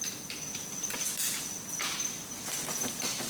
Cremorne, NSW, Australia - Hunt's Lookout Bats at Midnight
Bats making a racket in a small reserve in a residential area of Cremorne..the percussive sounds are their droppings/fruit etc falling to the ground from the treetops... DPA 4060 pair into Earthling Designs (custom) preamps, Zoom H6.. slight EQ roll off to remove some city rumble
Cremorne Point NSW, Australia, January 2017